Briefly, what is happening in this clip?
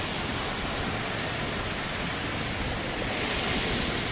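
Sea surf washing on a beach, a steady hiss with wind rumbling on the microphone.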